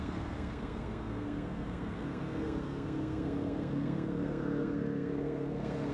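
Street traffic: small motorcycle and auto-rickshaw engines running and passing close by, with a steady engine drone that grows stronger partway through.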